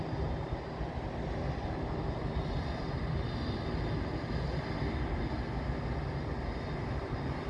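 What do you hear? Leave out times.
Jet engines of an Emirates wide-body airliner running steadily as it rolls slowly along the runway: a constant rushing rumble with several steady whining tones on top.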